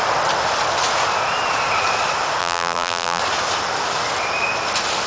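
A few scattered, sharp clicks and knocks as a tactical hanger is handled and hung on a tree branch, over a steady outdoor hiss, with a faint thin whistle twice.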